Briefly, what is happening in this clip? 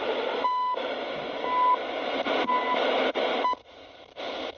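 Shortwave time-signal station heard through a small emergency radio's speaker.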